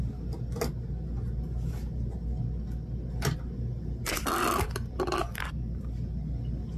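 Handling noises over a low steady hum: a few light clicks, then a short rustling scrape about four and a half seconds in and two brief ones just after.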